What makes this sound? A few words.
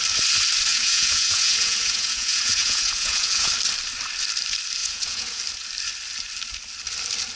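bicycle tyres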